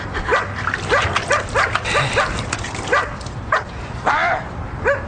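A dog barking over and over in short, quick barks, about two or three a second.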